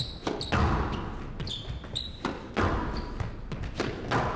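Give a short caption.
Squash rally.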